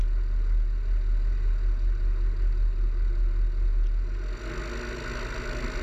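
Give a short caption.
A steady engine drone with a heavy low rumble.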